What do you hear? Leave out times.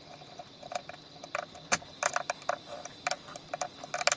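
A screwdriver driving small screws into the aluminium pump cover of a Briggs & Stratton carburetor makes irregular metallic clicks, ticks and scrapes over a faint steady high hiss.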